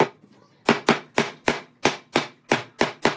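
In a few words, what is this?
knocking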